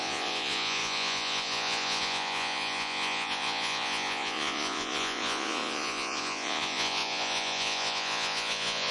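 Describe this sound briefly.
Stihl two-stroke chainsaw at full throttle, sawing into the base of a teak trunk.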